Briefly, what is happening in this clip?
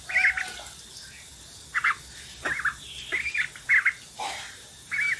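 Young white domestic duck giving a string of short, squeaky calls as it feeds, each call arching up and down in pitch. A few sharp clicks come between the calls.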